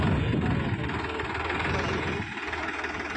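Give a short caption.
Farmtrac 6042 tractor's diesel engine running under load while it drives a rear rotary tiller through wet mud.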